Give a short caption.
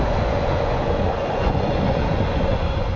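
Arriva Spurt (Stadler GTW) diesel multiple-unit train approaching and passing close by.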